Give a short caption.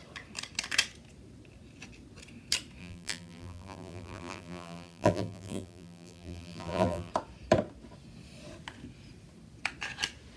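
Slime being poked and pulled on a wooden surface.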